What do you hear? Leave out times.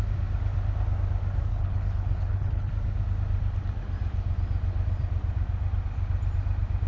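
Motorcycle engine running steadily at a low cruise, heard from a camera mounted on the bike, with a deep drone and slight rises and falls in revs.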